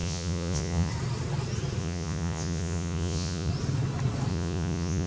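Steady low rumble of road traffic, with a few short high chirps and a single click about half a second in.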